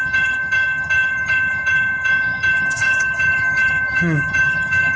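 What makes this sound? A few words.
crossing bell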